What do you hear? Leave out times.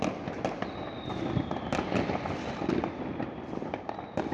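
Fireworks and firecrackers going off across a city at once: a continuous rattle of bangs and crackles with no pause. Thin whistles that fall in pitch rise above it now and then.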